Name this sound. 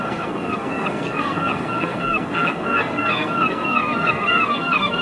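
bird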